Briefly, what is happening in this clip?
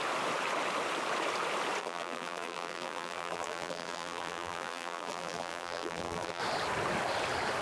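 Shallow spring creek flowing fast over weed beds, a steady, even rush of water.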